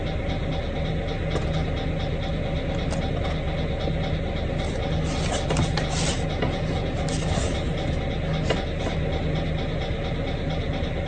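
Paperback book pages being handled and turned, a few brief dry rustles in the middle, over a steady low room hum.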